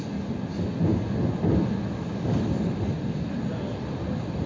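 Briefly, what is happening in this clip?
Suburban electric train running along the line, heard from inside the passenger car: a steady rumble of wheels on track.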